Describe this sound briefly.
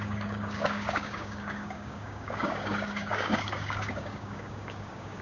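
Rottweiler pawing and nosing in shallow creek water, making irregular splashes and sloshes, with a steady low hum underneath.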